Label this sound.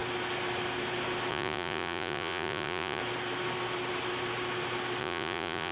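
lathe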